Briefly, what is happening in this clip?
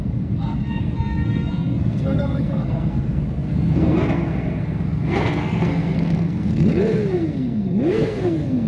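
Audi R8 engine running with a steady low rumble.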